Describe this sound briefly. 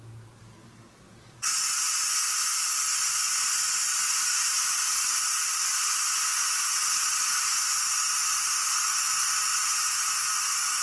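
Compressed air venting from the air system of a stopped EH200 electric freight locomotive and its tank-wagon train.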